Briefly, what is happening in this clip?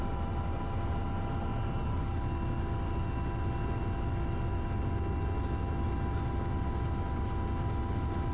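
Helicopter in flight heard from inside the cabin: a steady low rotor drone with a constant engine whine above it.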